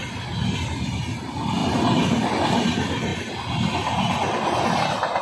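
Passenger train coaches running past at speed: a rushing noise with a rhythmic clatter of wheels over rail joints. The sound falls away near the end as the last coach goes by.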